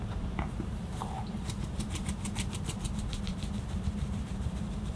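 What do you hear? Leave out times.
Flour being sifted through a fine-mesh metal sieve.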